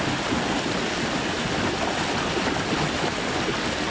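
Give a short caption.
Steady, loud rush of water pouring over a weir edge into a churning, foaming pool, the channel swollen with snowmelt floodwater.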